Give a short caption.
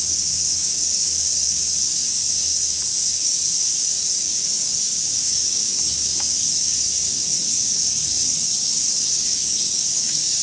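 A chorus of cicadas buzzing steadily and shrilly.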